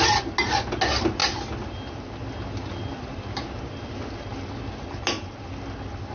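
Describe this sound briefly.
Metal spatula scraping and clinking against a stainless steel wok while seafood in a thick sauce cooks with a steady sizzle.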